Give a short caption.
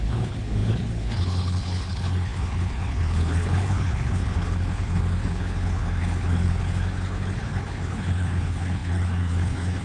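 Massey Ferguson tractor engine running steadily.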